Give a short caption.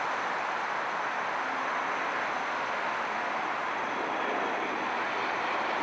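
The four rear-mounted Soloviev D-30KU turbofans of an Ilyushin Il-62M airliner, heard as a steady jet noise while it climbs away after takeoff.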